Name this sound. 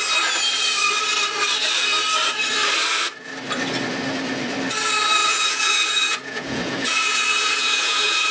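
band saw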